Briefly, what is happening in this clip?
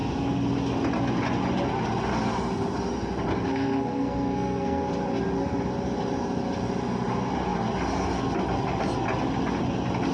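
Sumitomo hydraulic excavator's diesel engine running steadily under load as the bucket digs into soil, with a few short knocks scattered through.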